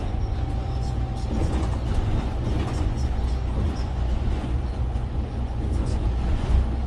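Scania OmniLink three-axle bus's biodiesel engine running steadily while under way, heard from inside the passenger cabin as a continuous low drone with road noise.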